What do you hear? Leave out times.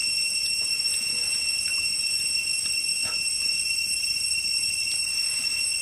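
A steady, high-pitched cicada drone. A few faint clicks and scrapes of clam shells being handled come and go under it.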